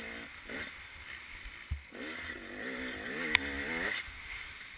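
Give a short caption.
Dirt bike engine ridden hard on a trail, its revs rising and falling over and over as the throttle is worked. A few sharp knocks come through along the way.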